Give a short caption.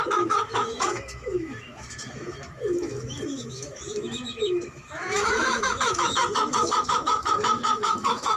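Domestic pigeons cooing and calling in three long stretches of rapid, pulsing calls, with quieter gaps between them.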